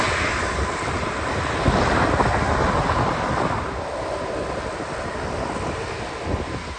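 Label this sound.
airplane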